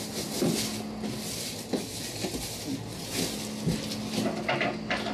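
Plastic packing straps being worked loose and slipped off a cardboard box by hand: scattered rustling and scraping with a few short sharp clicks and taps.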